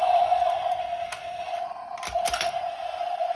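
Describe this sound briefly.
Toy domino train's small electric motor and gearbox running on a low supply voltage, giving a steady whine.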